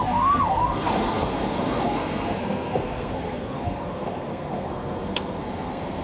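Ambulance siren wailing in fast rising-and-falling sweeps, about three a second, loudest at first and fading as it moves away, over road traffic noise.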